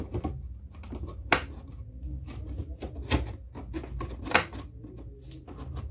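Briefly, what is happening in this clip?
Plastic air vents being pressed and fitted into a Ford Sierra XR4 dashboard: a run of small clicks and knocks.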